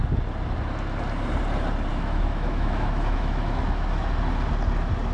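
DAF XF diesel tractor unit driving past, hauling a heavily loaded low-loader trailer. The engine runs steadily under the tyre and road noise.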